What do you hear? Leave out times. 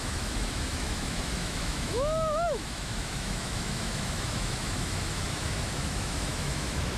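Waterfall pouring over a concrete dam spillway.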